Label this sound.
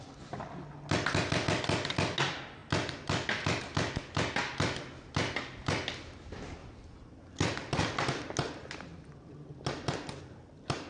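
paintball gun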